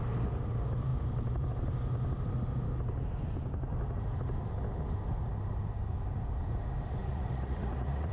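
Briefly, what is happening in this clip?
Motorcycle riding through town traffic: a steady low rumble of engine and road noise, with other traffic faintly audible.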